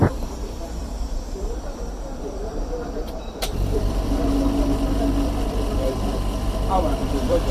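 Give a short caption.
Phone-screen OCA lamination bubble-remover chamber.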